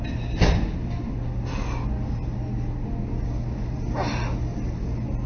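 A loaded barbell clanks sharply once about half a second in during deadlift reps, then two forceful breaths follow a couple of seconds apart over a steady low hum.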